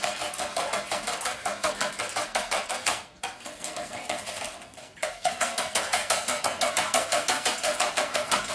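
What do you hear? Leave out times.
Wire balloon whisk beating eggs and milk by hand in a plastic mixing bowl: fast, even strokes of the wire against the bowl, stopping briefly a few times. A couple of single clinks come just before the whisking starts.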